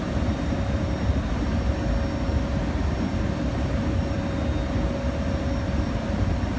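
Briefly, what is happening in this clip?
Steady, loud roar inside a C-130H's cargo hold from its four Allison T56 turboprop engines, mixed with wind rushing past the open rear cargo door, with a steady droning tone running through it.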